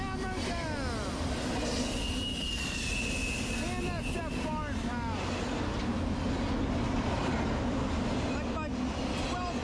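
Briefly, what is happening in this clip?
Double-stack intermodal freight cars rolling past close by.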